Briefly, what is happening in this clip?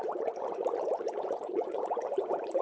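Water bubbling steadily in an aquarium, a continuous fine crackle of small bubbles.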